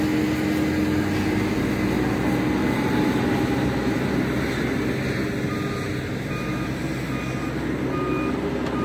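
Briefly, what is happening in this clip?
Cat 432F backhoe loader's diesel engine running under load while it pushes soil, its pitch rising and falling several times as it works.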